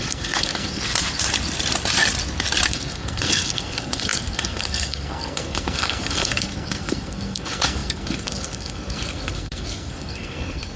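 Charcoal fire crackling, with irregular sharp pops.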